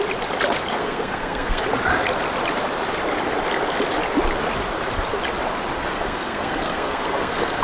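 Shallow river flowing over rocks: a steady rush of water, with a few faint ticks.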